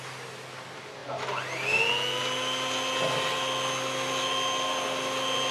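Electric cake mixer's motor starting up about half a second in, its whine rising and then running steadily at low speed as flour and cocoa are slowly mixed into the batter.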